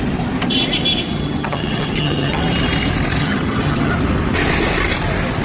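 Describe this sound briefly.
Roadside street noise: traffic running steadily.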